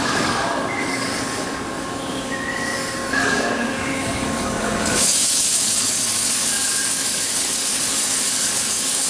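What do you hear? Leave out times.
Horizontal boring mill at work: spindle running with short high squeaks.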